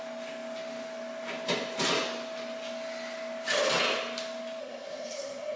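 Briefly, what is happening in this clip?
Screws being backed out of a sheet-metal breaker panel cover with a screwdriver, with two short bursts of metallic scraping and rattling.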